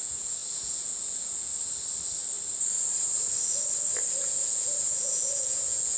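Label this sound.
insects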